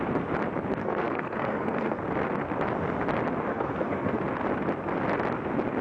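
Strong wind buffeting the microphone on a sailboat under sail: a loud, steady rushing that flutters irregularly in level.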